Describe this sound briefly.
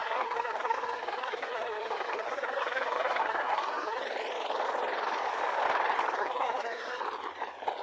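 MV-22 Osprey tiltrotor running loud with its proprotors turning, a dense whooshing roar that sweeps up and down in pitch as the aircraft moves.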